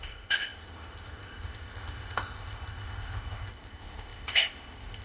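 Hands working a wet spice marinade into a whole raw chicken in a stainless steel bowl, with three sharp clinks against the metal bowl, the loudest near the end, over a steady low hum.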